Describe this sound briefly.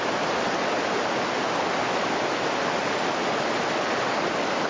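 Rushing whitewater of a shallow, rocky river rapid, a loud steady roar of water.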